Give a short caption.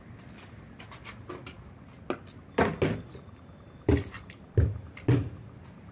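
Wet laundry being shaken out and handled.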